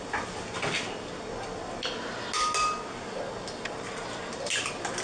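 Sharp clinks and taps on a glass blender jar as eggs are added: a few scattered ones, two close together in the middle, one of them ringing briefly, and a quick cluster near the end.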